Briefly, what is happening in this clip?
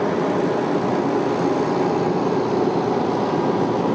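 Fire trucks and other emergency vehicles passing in a procession with horns and sirens sounding over engine noise, in one loud continuous din.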